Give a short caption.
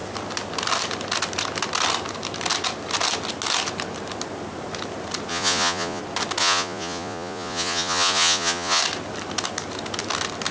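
A V-Cube 5 (5x5x5 puzzle cube) having its plastic layers turned by hand: quick runs of clicks and clacks as the layers snap round, with short pauses between runs.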